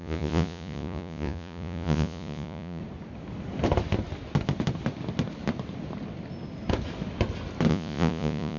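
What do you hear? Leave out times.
Aerial firework shells bursting one after another in a continuous barrage: a dense, irregular run of bangs with crackling between them.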